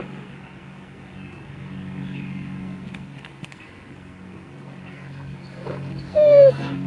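A lavender Ameraucana chicken gives one loud, short squawk about six seconds in, over a low steady hum.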